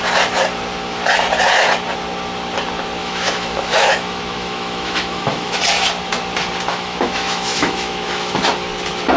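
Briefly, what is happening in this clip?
Handling noises from crafting with a foam-board box and plastic parts.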